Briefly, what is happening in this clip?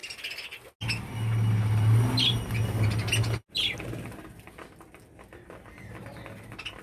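A flock of budgerigars chirping and warbling, with several short, sharp chirps.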